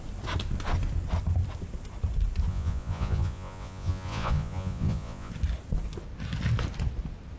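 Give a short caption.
Pembroke Welsh corgi puppy's claws and paws clicking and scrabbling on a hardwood floor as it tugs at a rope toy, with irregular knocks and thumps.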